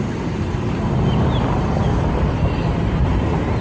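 Wind rumbling on the microphone, low and uneven, with a few short bird chirps.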